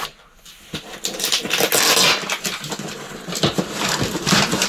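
Cardboard heater box being handled and its taped flaps pulled open: a loud ripping rustle about two seconds in, then two sharp knocks against the box near the end.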